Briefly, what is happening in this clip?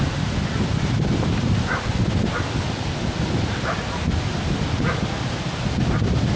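A dog barking repeatedly.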